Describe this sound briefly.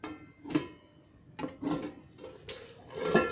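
Steel lid clinking and clattering against a metal cooking pot, a string of knocks with a short metallic ring.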